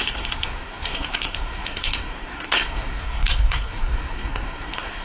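Computer keyboard keys tapped in short quick runs of clicks, with a few louder single key presses about two and a half to three and a half seconds in.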